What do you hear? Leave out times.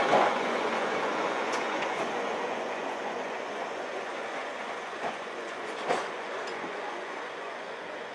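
Vintage diesel multiple unit running into the platform.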